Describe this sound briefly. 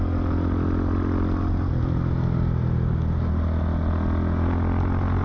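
Yamaha YBR 250's single-cylinder engine running under way on a motorcycle ride. Its pitch rises and falls again and again as the throttle opens and closes and the gears change through the bends.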